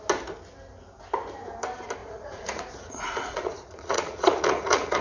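Light clicks and knocks of a screwdriver working against the plastic casing of a split air conditioner's indoor unit as its casing screws are undone, with a quick run of small clicks about three and a half seconds in.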